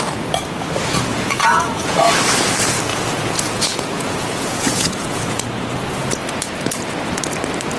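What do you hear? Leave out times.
Wood campfire crackling, with many small pops and clicks over a steady hiss.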